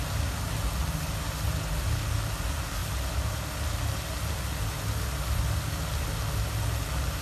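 Wok of whole shrimp cooking on the stove: a steady low rumble with an even hiss over it, unbroken throughout.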